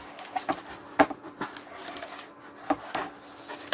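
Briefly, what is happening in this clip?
Cardboard shipping box being opened and handled by hand: irregular taps, scrapes and rustles as the flap is lifted and the contents are touched.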